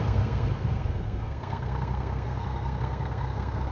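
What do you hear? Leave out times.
1998 Mack CH613 tractor's diesel engine heard from inside the cab.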